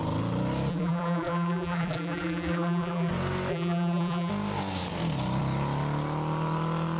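Škoda 120's rear-mounted four-cylinder engine pulling hard as the car drives past at competition pace. The engine note drops briefly about four and a half seconds in, then climbs again.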